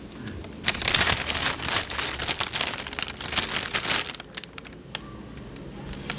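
Packaging being handled and crinkling. The crinkling is loudest from about half a second in until about four seconds in, eases off, and picks up again near the end.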